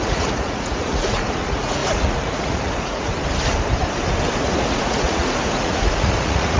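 Steady rushing of sea surf mixed with wind, with gusts buffeting the microphone in a low, uneven rumble; it cuts off abruptly near the end.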